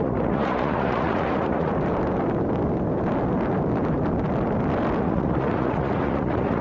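Steady wind noise buffeting the microphone, a constant low noise with no distinct events.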